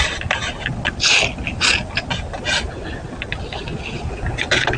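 Footsteps crunching through dry grass and fallen leaves, a few steps in the first couple of seconds, mixed with small clicks and scrapes of the handheld camera.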